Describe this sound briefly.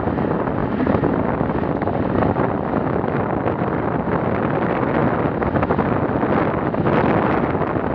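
Steady wind noise buffeting the microphone of a handlebar-mounted action camera on a bicycle moving at about 40 to 55 km/h.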